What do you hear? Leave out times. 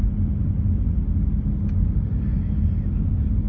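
Jet airliner cabin noise on final approach, heard from inside the cabin: a steady low rumble of engines and airflow over the extended flaps, with a constant hum under it.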